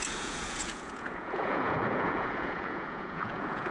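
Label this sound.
waves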